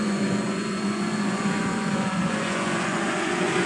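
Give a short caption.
MJX Bugs 4W quadcopter's brushless motors and propellers buzzing steadily as the drone descends to land, its several motor tones running close together.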